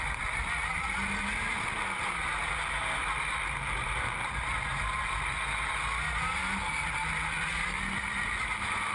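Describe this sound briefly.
Škoda 1.8-litre turbocharged four-cylinder engine of a four-wheel-drive rallycross buggy, heard onboard at race pace, its revs rising and falling several times through the corners and gear changes. Heavy wind and road noise on the car-mounted microphone.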